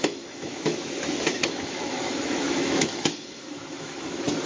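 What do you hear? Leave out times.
Electric multiple-unit commuter train running, heard from its rear cab: wheels clicking and knocking irregularly over rail joints and pointwork over a steady rumble.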